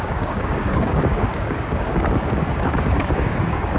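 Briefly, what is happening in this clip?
Wind buffeting the microphone of a camera held at the open window of a moving car, over road and engine noise.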